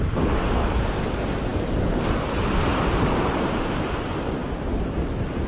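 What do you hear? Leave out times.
Waves breaking on a beach, with wind buffeting the microphone.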